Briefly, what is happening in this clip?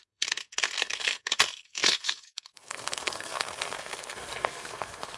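Slime and a squishy toy being squeezed by hand.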